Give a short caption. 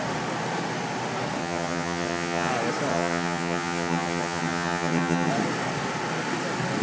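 Busy city street ambience: a steady wash of traffic noise with indistinct crowd chatter mixed in.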